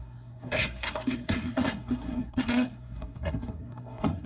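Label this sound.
handling noise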